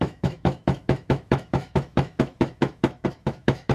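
A plastic pouring bowl of thick cold process soap batter knocked rapidly and evenly on a table, about five knocks a second, to bring trapped air bubbles up out of the batter.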